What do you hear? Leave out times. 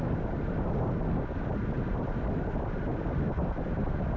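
Steady wind noise buffeting the action camera's microphone during a bicycle ride, a loud even rush with no breaks.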